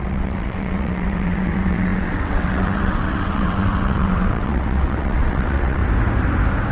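Distant city traffic rumble, with a steady low hum that fades out about four and a half seconds in.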